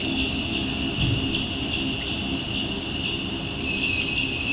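Crickets chirping in a steady, high-pitched chorus.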